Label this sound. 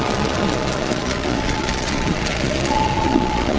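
train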